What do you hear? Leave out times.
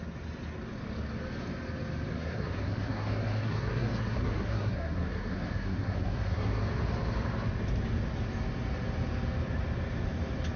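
Scania K230UB bus heard from on board, its diesel engine running under way over road and tyre noise, the engine note rising and falling as the ZF gearbox changes gear.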